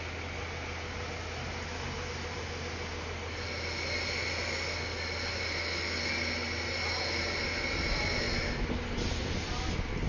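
Workshop machinery running steadily with a constant low hum; a high-pitched whine joins about a third of the way in and stops near the end, where a short hiss follows.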